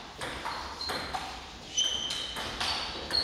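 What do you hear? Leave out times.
Table tennis rally in doubles.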